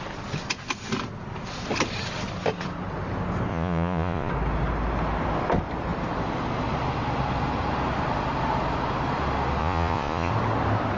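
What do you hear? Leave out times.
A run of sharp clicks and knocks from handling inside a Honda CR-V's cabin.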